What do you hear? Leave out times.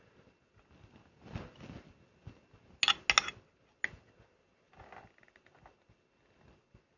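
Handling of a rotary tool and its small aluminium router base while the cutting depth is set.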